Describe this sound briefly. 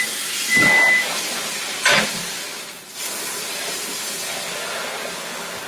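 Kitchen tap running steadily into the sink to fill it with dishwater, a steady hiss.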